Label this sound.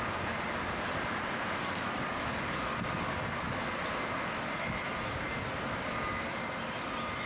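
traffic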